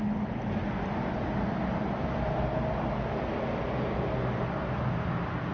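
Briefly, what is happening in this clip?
Dolphin Triton PS pool robot running in the pool: water churning over a steady low motor hum.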